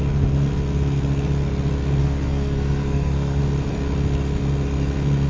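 Fishing boat's motor running steadily at low speed while it tows a disabled jet ski on a line.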